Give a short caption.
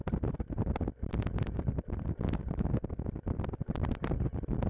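Rough, steady rumble of a vehicle rolling over a bumpy dirt trail, with wind on the microphone and many small rattles and knocks throughout.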